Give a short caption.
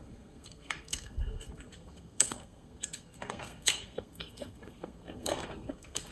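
Close-miked chewing of steamed blue crab meat, with scattered small clicks and crackles as crab shell is picked apart by hand.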